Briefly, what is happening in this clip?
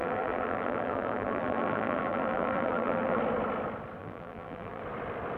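Engines of road-building machinery, a crawler bulldozer and a dump truck, running under load.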